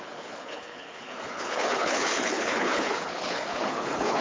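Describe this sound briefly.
Street traffic noise: vehicles passing on the road.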